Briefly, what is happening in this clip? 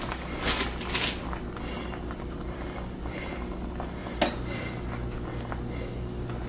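Square metal griddle pan on a stove.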